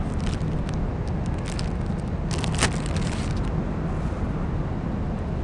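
Small food packaging handled by hand: scattered light crackles and clicks, then about a second of dense crinkling and tearing, with one sharp snap, starting about two and a half seconds in.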